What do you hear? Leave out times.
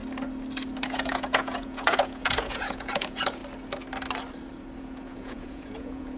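Scattered clicks, taps and light clatter of hands fitting fairing parts and fittings on a motorcycle, over a steady low hum.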